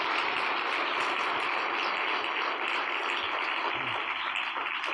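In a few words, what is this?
applause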